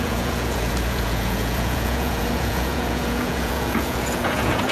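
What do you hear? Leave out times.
Old Caterpillar hydraulic excavator's diesel engine running steadily as it digs, its hum rising and falling with the hydraulic load. A few sharp metallic knocks from the bucket and boom.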